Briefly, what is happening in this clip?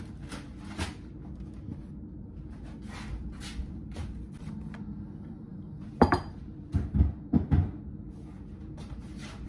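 Kitchen handling sounds: a glass bowl, a wooden trivet and a cutting board being moved and set down on a wooden counter, giving short knocks and clinks.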